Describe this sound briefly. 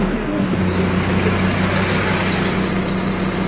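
Garbage truck engine heard from inside the cab.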